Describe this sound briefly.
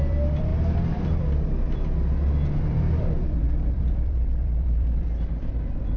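2002 Volvo B7RLE bus's rear-mounted six-cylinder diesel and drivetrain running under way, heard from inside the passenger cabin.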